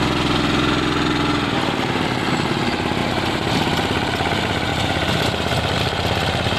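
Mahindra Yuvraj 215 NXT tractor's single-cylinder diesel engine running steadily under load while driving a rotavator that tills the soil. The engine note shifts slightly about one and a half seconds in.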